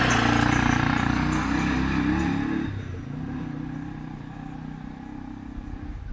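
A motor vehicle's engine going past and fading away over about three seconds, leaving a quieter low hum. A few low thumps near the end.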